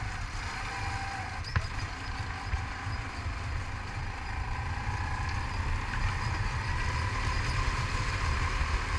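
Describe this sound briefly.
Go-kart engine running under throttle, its pitch rising and falling again and again as the kart speeds up and slows for the corners, over a strong low rumble.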